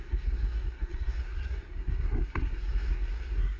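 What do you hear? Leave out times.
Steady road and wind noise of a car driving along a paved road, heard through a camera mounted on its hood.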